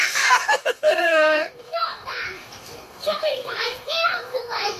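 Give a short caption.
Young children's voices at play, calling and chattering with no clear words.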